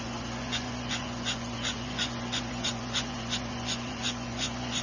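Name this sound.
marker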